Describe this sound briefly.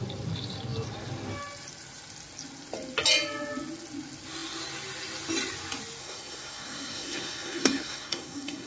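Vegetables frying in oil in a kadhai while a metal spatula stirs and scrapes them, with sharp clinks of the spatula against the pan.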